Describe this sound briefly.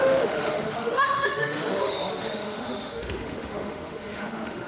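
Voices calling out in a large hall while wrestlers thud on the mat, with short referee whistle blasts.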